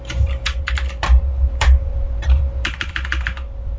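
Computer keyboard keys being pressed in irregular clusters, with a quick run of taps near the end, as Photoshop keyboard shortcuts are worked. A faint steady hum sits underneath.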